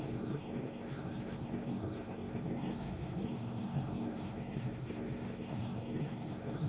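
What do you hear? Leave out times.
Crickets chirping in a continuous high-pitched chorus, unbroken throughout, over a low rumble of background noise.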